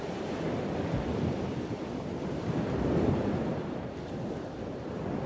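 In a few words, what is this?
rushing noise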